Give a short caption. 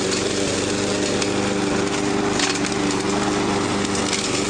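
Troy-Bilt TB360 walk-behind mower's engine running at a steady speed under load while it side-discharges through dry leaves. A few sharp ticks come from twigs and debris struck by the blade.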